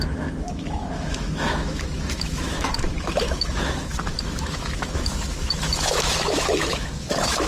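Water sloshing against a small boat over a steady low hum, with scattered knocks and clicks. There are louder rustling bursts about six and seven seconds in.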